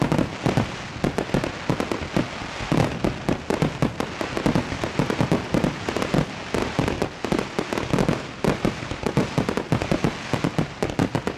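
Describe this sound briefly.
Fireworks display.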